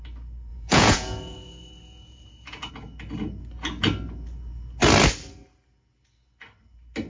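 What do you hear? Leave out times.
Harbor Freight pneumatic air hammer fired in three short bursts against a heated, seized wheel bearing inner race on a steel spindle, with lighter metal clicks and taps in between. The hammering is knocking the stuck race off the spindle.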